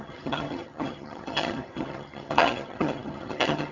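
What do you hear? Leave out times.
Whirlpool FreshCare+ front-loading washing machine in its wash phase: the drum turns and wet laundry tumbles with a sloshing sound and scattered sharp clicks.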